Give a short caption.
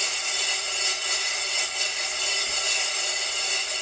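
Freshly roasted coffee beans rattling and scraping around a metal pan as it is swirled to cool them, a continuous even rattle.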